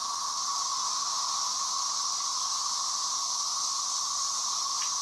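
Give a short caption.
A dense chorus of 13-year periodical cicadas (Brood XIX), countless males giving their mating calls at once. It makes a loud, unbroken drone, a low hum with a higher hiss layered over it, like electrical motors or pumps running.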